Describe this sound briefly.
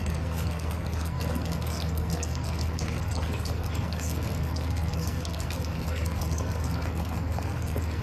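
Shiba Inu puppies lapping and licking soft, wet weaning food from a plate: many small, irregular wet clicks and smacks. A steady low hum runs underneath.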